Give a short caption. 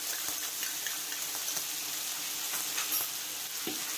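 Minced pork and seasoning sauce sizzling in a hot wok as they are stirred and pressed with a metal spoon. The spoon scrapes and clicks against the pan.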